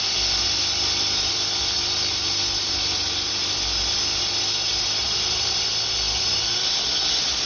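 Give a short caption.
Makita EK6100 power cutter, a 61 cc two-stroke engine spinning a 12-inch disc, cutting into a concrete pipe: a loud, steady high-pitched grinding whine over the engine note.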